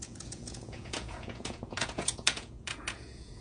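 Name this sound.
paper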